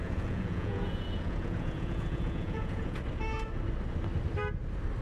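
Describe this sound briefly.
Road traffic heard from a motorcycle in a jam: a steady engine and road rumble with repeated short vehicle horn toots from the surrounding traffic.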